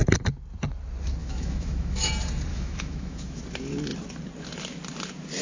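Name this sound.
camera handling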